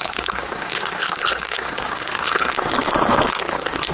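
A hand rubbing boiled linseed oil into charred shou sugi ban timber, giving a run of light scratchy crackles and clicks that stops about four seconds in.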